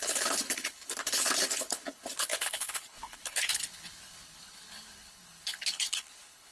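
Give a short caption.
Carrion crow bathing in a plastic basin: quick bouts of splashing and wing-flapping in the water, sped up into rapid spattering bursts.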